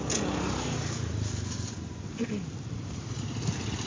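Motorcycle and car traffic passing on the street: a steady engine rumble with hiss.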